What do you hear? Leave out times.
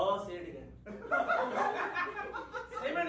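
A man's voice making drawn-out vocal sounds that have no clear words, mixed with chuckling and laughter from a live audience.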